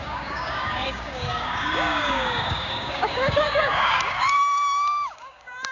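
Volleyball rally in a sports hall: the ball is struck sharply at the start, with a few more ball contacts and players calling out. Near the end comes one long high-pitched shout as the point is won.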